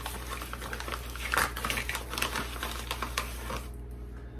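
Plastic pouch of powdered sweetener crinkling and rustling, with irregular light clicks of a plastic measuring cup scooping from it; it goes quieter near the end.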